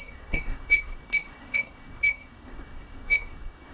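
LifeSpan TR1200 desk treadmill console beeping at each press of its speed-up arrow key as the belt speed is raised to 2.5 mph: six short high beeps at about two and a half a second, then one more after a pause.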